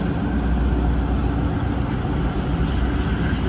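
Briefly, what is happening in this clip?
Diesel locomotive engine idling, a steady deep drone.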